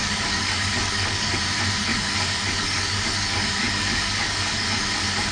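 3D printer running a PLA print: a steady whirring hiss of its fans and motors with a faint low hum, unchanging throughout.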